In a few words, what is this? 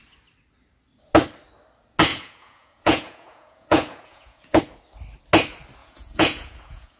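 hatchet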